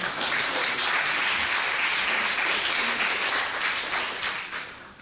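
Audience applauding: dense clapping that starts at once and fades out near the end.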